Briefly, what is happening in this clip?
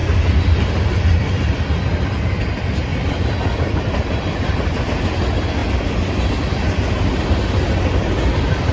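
CSX freight train's tank cars and covered hoppers rolling past close by at speed: a steady, loud rumble and rattle of steel wheels on rail.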